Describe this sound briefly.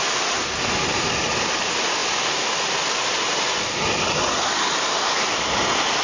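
Steady, loud hiss of crude oil escaping as gas under pressure from a leaking buried oil pipeline, jetting out of the ground.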